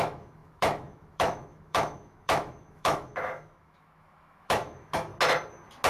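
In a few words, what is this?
hammer on anvil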